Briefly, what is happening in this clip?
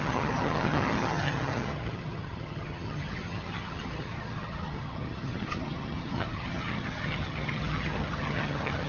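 Toyota Corolla running at low speed and idling, a steady hum.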